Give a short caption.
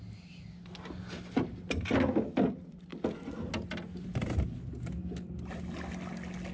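Handling noises as a freshly caught largemouth bass is lifted and handled aboard a small boat.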